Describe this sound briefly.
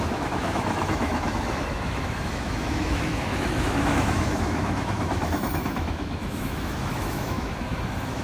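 Freight train of autorack cars rolling past close by: steady heavy rolling and rumbling of steel wheels on rail.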